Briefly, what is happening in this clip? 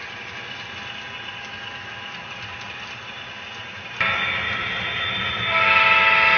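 Model freight train rolling past with a steady running rumble.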